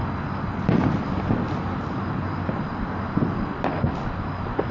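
Fireworks going off as sharp bangs over a steady background hum: one loud bang about a second in, then two quick bangs just before the 4 s mark and a few fainter pops.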